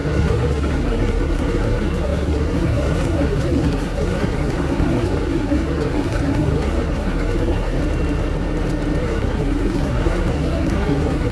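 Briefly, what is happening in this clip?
Cabin noise aboard a Scania N250UD Enviro400 MMC double-deck bus under way: a steady drone dominated by the air-conditioning unit, which largely drowns out the five-cylinder engine and ZF automatic gearbox.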